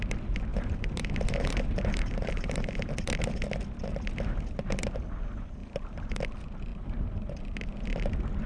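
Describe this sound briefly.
Mountain bike riding fast down a rough dirt and gravel trail: a steady rush of tyre and wind noise with many sharp rattles and clacks over the bumps.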